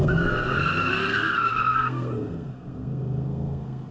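Car accelerating hard, its tyres squealing for about two seconds while the engine revs climb and then ease off.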